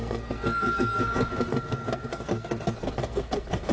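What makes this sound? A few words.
machine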